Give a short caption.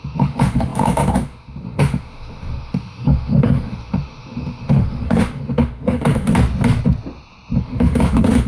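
Plastic top case of an HP Notebook 15 laptop being worked loose by hand: repeated clicks and crackles of plastic snapping and rubbing against plastic, over low knocks and handling noise.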